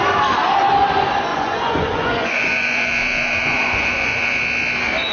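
Basketball gym scoreboard horn sounding one long steady buzz of about three seconds, starting a little over one and a half seconds in, as the game clock reaches zero to end the first quarter. Voices in the gym carry on around it.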